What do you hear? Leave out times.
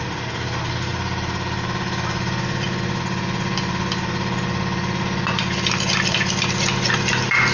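A steady low machine hum runs throughout.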